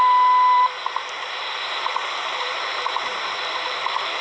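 WWV time signal on 15 MHz shortwave, heard through a portable radio's speaker: a loud beep just under a second long, the station's minute marker, then faint short ticks about once a second over steady static hiss.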